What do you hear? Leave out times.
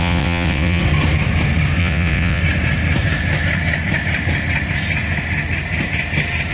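Passenger express train running through a station at speed without stopping.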